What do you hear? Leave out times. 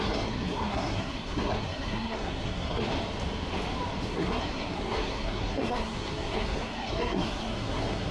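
Diesel railcar running over jointed track, heard from the driver's cab, with a steady run of wheel clicks at the rail joints.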